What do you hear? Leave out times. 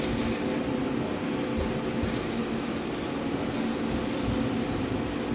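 BN T2000 low-floor tram running, heard from inside the passenger car: a steady rumble of wheels on the rails with a steady hum from the drive underneath.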